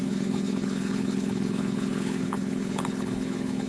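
Steady hum of a small electric motor running at an even speed, with a couple of faint clicks about two seconds in.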